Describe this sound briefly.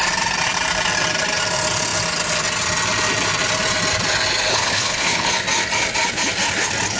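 Canal water rushing past a turning wooden water wheel, with a fast, regular churning from the wheel's paddles.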